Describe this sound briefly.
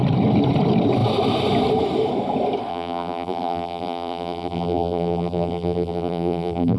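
A scuba diver's breathing through a regulator, heard underwater.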